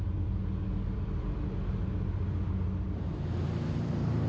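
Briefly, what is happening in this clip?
Boat's 200-horsepower outboard motor running steadily under way, a low, even drone, with wind and water rushing past the hull.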